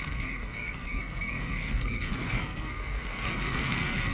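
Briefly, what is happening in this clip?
Airflow rushing over the microphone of a paraglider in flight, a steady rush with a low buffeting rumble.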